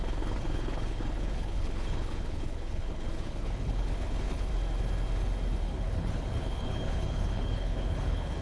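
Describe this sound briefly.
Bell 412 helicopter in flight.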